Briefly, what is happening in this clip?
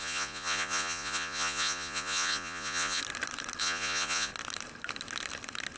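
Raindrops striking a camera mounted on a moving motorbike in heavy rain.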